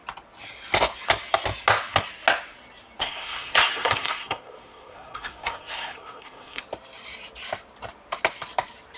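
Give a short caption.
Plastic snap clips of a Dell Inspiron 15 3580 laptop case clicking and cracking as the palm rest and bottom cover are pried apart.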